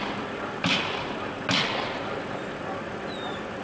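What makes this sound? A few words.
impact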